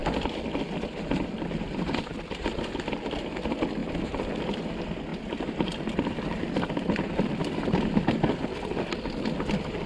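Mountain bike rolling down a dirt singletrack: a steady rushing of tyres on dirt, with the chain and frame rattling in quick, irregular clicks over the bumps.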